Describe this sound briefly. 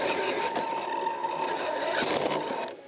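Small electric motor and gears of a radio-controlled rock crawler whirring steadily.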